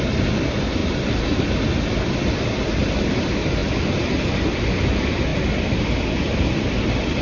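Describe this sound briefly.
Water pouring over a small weir into the pool below.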